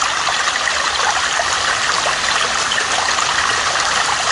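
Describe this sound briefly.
Shallow forest creek flowing over a small riffle of stones and fallen leaves: a steady babble and trickle of running water.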